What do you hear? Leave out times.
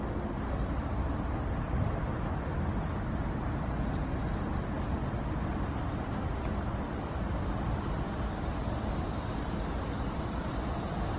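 Steady low background rumble of distant road traffic.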